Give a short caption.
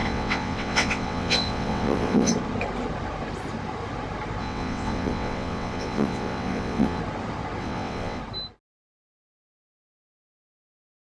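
Scattered light clicks and taps of badminton racket stringing on an Adidas stringing machine, as string is handled and the clamps are set, with a few duller knocks over steady background room noise.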